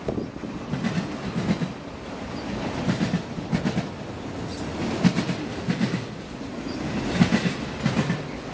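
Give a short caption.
CN freight train of autorack cars rolling past, the wheels clacking over the rail joints in a steady run of repeated thumps under a continuous rolling rumble.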